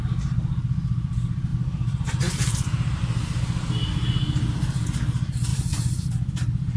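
A steady low hum under a few short rustles and scrapes: needle and thread being pulled through a braided jute-rope sandal.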